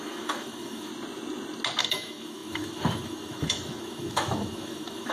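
Scattered light clicks and taps of hardware and tools being handled while a coil-spring shock is being mounted in a snowmobile's rear skid frame. About nine short clicks in all, with a quick run of three about two seconds in and a close pair near the end.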